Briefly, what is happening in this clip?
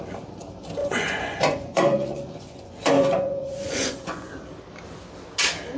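A series of metal clanks and knocks from parts of a wood stove being handled and worked loose at its back.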